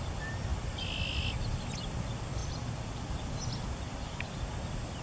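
Outdoor ambience: a steady low rumble with faint, scattered bird chirps and one short buzzy call about a second in.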